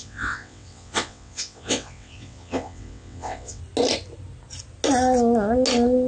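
Small sharp clicks and smacks of a toddler eating from a steel bowl with a metal spoon, a few scattered clinks. Near the end a voice hums a long held "mmm" for about a second and a half.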